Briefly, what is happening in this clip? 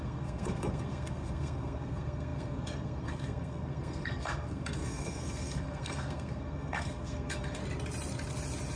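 Metal spray-paint cans clinking now and then as they are handled, a few sharp clicks.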